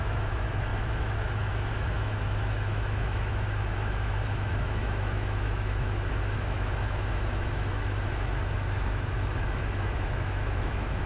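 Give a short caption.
Steady, unbroken rumble of a moving vehicle, heaviest in the low end, with no change in pace.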